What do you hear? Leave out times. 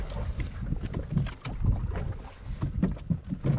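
A canoe being paddled through water, with irregular knocks and taps on its metal hull over the low rumble of wind on the microphone.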